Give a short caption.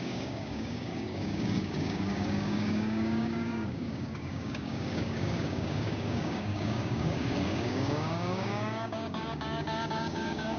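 Several demolition derby cars' engines revving at once, their pitch rising and falling again and again as the cars accelerate and back off while ramming each other.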